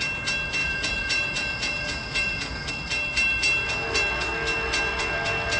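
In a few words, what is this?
crossing bell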